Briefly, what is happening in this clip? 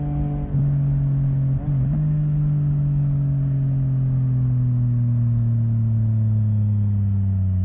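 Yamaha Tracer 900 GT's 847 cc inline-three through an Akrapovic titanium exhaust with the dB killer removed, under way on the road.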